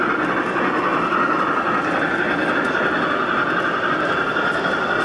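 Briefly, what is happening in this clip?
Model freight train rolling past behind a model steam locomotive: a steady running noise of its wheels on the track.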